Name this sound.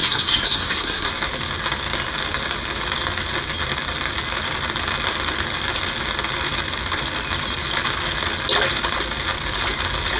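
ambience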